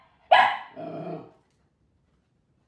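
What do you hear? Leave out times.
A small dog barking in fright at a light-up Halloween skull decoration.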